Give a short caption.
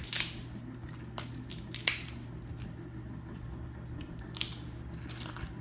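Snow crab leg shells being cracked and snapped apart by hand: a series of sharp cracks and crunches.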